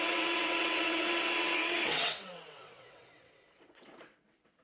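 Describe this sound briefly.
Personal single-serve blender running with a protein shake in its cup.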